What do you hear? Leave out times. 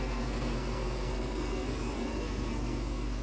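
Corvette V8 starting up with a short flare of revs that settles into a steady idle.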